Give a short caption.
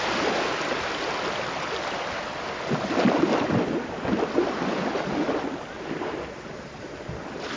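Wind buffeting the microphone.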